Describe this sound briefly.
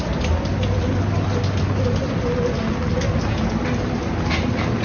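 Heavy rain falling steadily, with many sharp, close drops ticking on hard surfaces.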